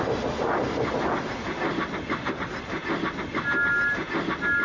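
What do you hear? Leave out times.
Steam locomotive chuffing in a steady rhythm.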